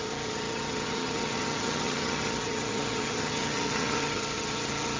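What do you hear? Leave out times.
Air spray gun with a 1.7 tip hissing as it sprays clear coat mixed with metal flake onto a motorcycle fuel tank, with a steady machine hum underneath.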